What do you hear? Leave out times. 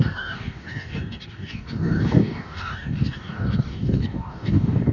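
A flock of waterbirds calling, with many short honking calls overlapping throughout.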